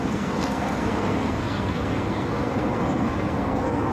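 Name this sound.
vehicle engine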